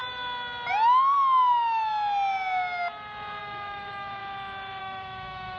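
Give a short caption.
Fire engine sirens wailing as the trucks pass in procession.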